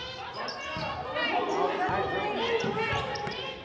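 Basketball game in play on a gym's hardwood court: the ball bouncing and shoes on the floor, with players' voices calling out, all echoing in the hall.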